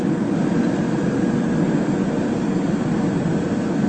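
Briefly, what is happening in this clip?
Steady cabin noise of a jet airliner on final approach: engine and airflow noise, with a thin whine that wavers slightly in pitch now and then.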